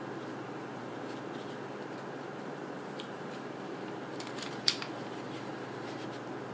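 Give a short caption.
A few sharp plastic clicks and snaps as a thin flathead screwdriver pries at the clips of a MakerBot Smart Extruder's plastic housing.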